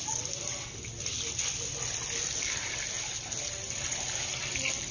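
A steady stream of water pouring into a plastic mesh basket and splashing across a wet concrete floor.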